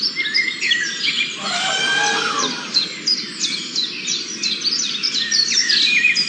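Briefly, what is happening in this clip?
Many birds chirping and calling over steady background noise.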